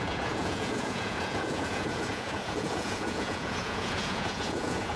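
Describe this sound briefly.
Freight train of container flat wagons rolling past, wheels clacking steadily over the rail joints over a continuous rumble. A thin steady high tone runs under it throughout.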